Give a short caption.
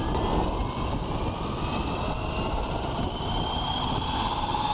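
Radio-controlled scale Bell 222 helicopter on Align T-Rex 600 mechanics spooling up on the ground.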